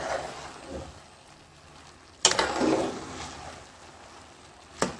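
A spatula stirring and turning steaming, nearly dry rice and chicken in a metal pan, scraping through the grains. There is a sharp knock on the pan about halfway through and another near the end.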